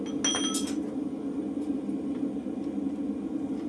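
Steady roar of a gas forge burner, with two quick ringing clinks of steel on the anvil about half a second in.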